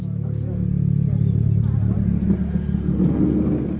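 A motor vehicle's engine running near the house, a steady low hum that grows louder over the first second or two and then holds, with faint voices over it.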